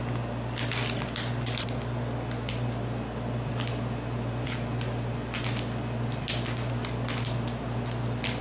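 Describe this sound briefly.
A steady low hum with scattered light clicks and crackles of small handling noises over it, a few sharper ones standing out.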